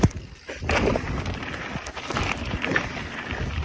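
Mountain bike riding fast down a dirt trail: tyre rumble and bike rattle mixed with wind on the microphone. A sharp knock comes just after the start, followed by a brief lull before the rolling noise picks up again.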